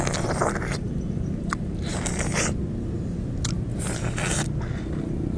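Juicy orange segments being bitten and sucked: wet mouth sounds in three short bursts, with a few sharp clicks in between.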